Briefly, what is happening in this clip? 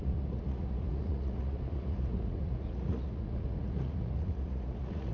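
Boeing 737-800 flight-deck noise while taxiing: a steady low rumble from the idling engines and the aircraft rolling along the taxiway, with a faint airy hiss above it.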